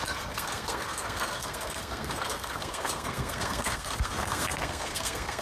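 Sleet, small ice pellets mixed with rain, pattering steadily on the cabin's roof and walls, heard from inside as a dense, faint ticking. A couple of louder clicks come about three and a half and four and a half seconds in.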